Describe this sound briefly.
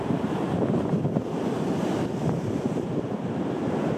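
Pacific Ocean surf breaking in a steady rush, with wind.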